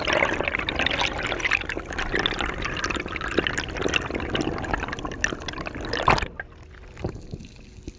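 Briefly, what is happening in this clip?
Water splashing and bubbling close by, a dense crackling wash of noise.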